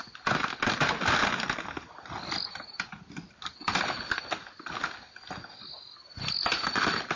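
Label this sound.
insects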